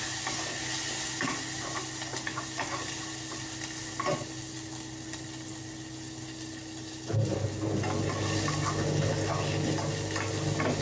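Chopped garlic and chilli frying in hot oil in a small pot, a steady sizzle with short clicks of a spoon stirring against the pot. A low steady hum joins in a little past halfway, just after the gas stove's knob is turned.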